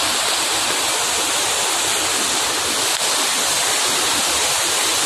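Rain-swollen muddy torrent pouring down a hillside: a steady, unbroken rush of water.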